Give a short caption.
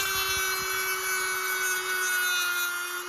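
Handheld rotary mini-grinder fitted with a thin cut-off wheel, running with a steady high whine while it cuts a strip of knife steel. The cutting adds a hissing grind in two long stretches.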